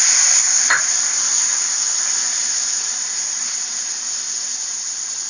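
Loud sizzling hiss of water hitting hot ghee-roasted semolina in a kadhai, starting with a burst of steam and slowly dying down. A single sharp click sounds about half a second in.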